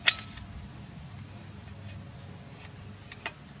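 One sharp metallic click, then a few faint light clicks, as the screw of a BAL light trailer tire leveler is handled and fitted into its cup beneath the tire. A steady low hum runs underneath.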